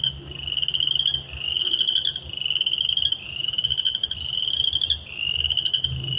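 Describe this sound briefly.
A chorus of frogs calling from flooded woodland.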